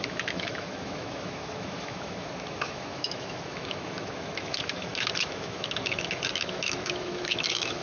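Small wet squelches and sharp clicks as fingers dig pearls out of a giant freshwater clam's flesh and the pearls knock against each other and the shell, most of them in a cluster over the second half. Under them runs a steady low rumble.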